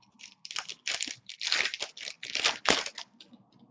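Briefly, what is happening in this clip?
Clear plastic wrapper of a baseball card pack being torn open and crinkled by hand.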